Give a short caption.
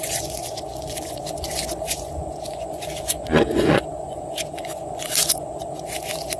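Pink glossy slime being stretched and squeezed by hand.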